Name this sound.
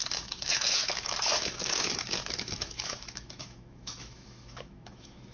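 pack wrapper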